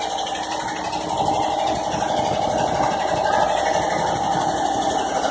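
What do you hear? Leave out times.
Boat engine running steadily, a fast, even pulsing hum with a slight rattle.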